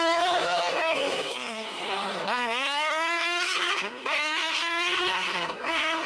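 Small race-prepared cars, a Ford Ka and a Fiat 600, accelerating hard out of a corner: the engine note climbs steadily in pitch, drops briefly at each upshift, about three times, and climbs again.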